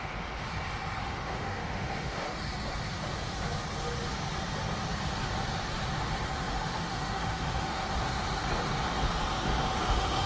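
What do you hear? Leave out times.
Steam train approaching, getting steadily louder.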